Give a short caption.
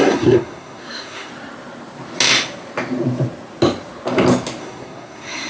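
Lee Classic turret press being turned by hand and its lever worked: irregular clicks and clunks of the turret and ram.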